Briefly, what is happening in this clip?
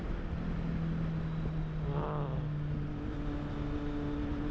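Kawasaki Z800's inline four-cylinder engine through an Akrapovic exhaust, running steadily while riding at speed.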